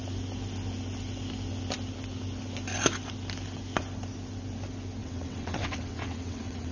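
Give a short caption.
A pot of seafood boil boiling on the stove over a steady low hum, with scattered sharp clicks and knocks of the ladle and pot.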